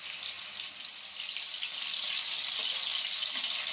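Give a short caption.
Keema kebabs shallow-frying in oil on a tawa.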